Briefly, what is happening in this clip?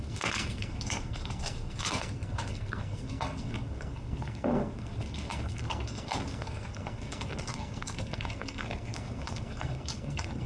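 A dog eating raw meat from a bowl.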